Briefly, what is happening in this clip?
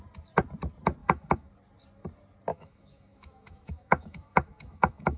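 Hammered-steel cleaver mincing lemongrass on a thick wooden chopping block.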